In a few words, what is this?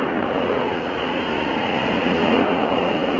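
jet engine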